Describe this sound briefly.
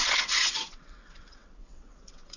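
A tape measure's blade being handled and drawn up out of a well casing, rubbing and scraping.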